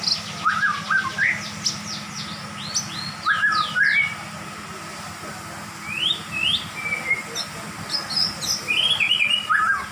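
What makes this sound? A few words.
songbird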